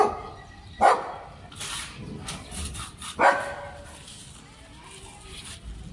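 German shepherd barking in play: four sharp barks, two in quick succession at the start, one about a second in and one past the halfway mark, with brief scratchy noises in between, then quieter.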